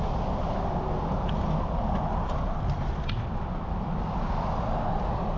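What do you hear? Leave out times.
Wind rushing over a GoPro's microphone during a bike ride, a steady low rumble with scattered light clicks and rattles.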